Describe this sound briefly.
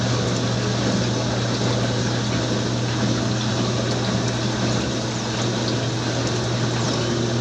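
Top-load washing machine filling its tub with water: rushing water over a steady low hum.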